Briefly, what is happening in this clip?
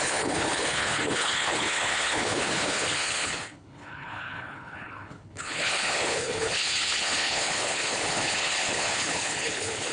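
Breath blown by mouth into the valve of a vinyl inflatable swimming pool.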